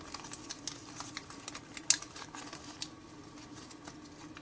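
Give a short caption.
Thin 50 g origami paper being folded and creased by fingers: irregular soft crinkles and light clicks, over a faint steady hum.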